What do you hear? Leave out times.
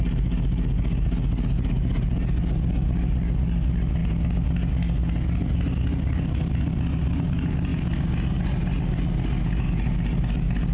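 Harley-Davidson FXDX Dyna Super Glide Sport's air-cooled Twin Cam 88 V-twin idling steadily through Thunder Header exhaust pipes, loud and even.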